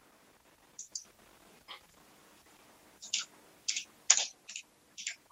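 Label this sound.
clicks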